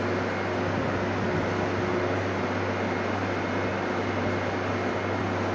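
Milk chiller's refrigeration unit running: a steady low hum under an even rushing, fan-like noise.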